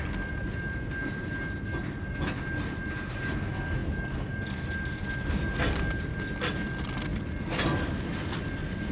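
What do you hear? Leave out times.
Freight train boxcar wagons rolling past on the track: a steady rumble of wheels on rail with a constant high-pitched ring running through it. Occasional sharp clunks stand out.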